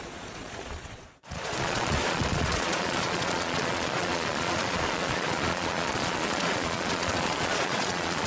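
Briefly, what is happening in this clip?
Heavy downpour: a dense, steady hiss of rain pelting foliage and flooded standing water.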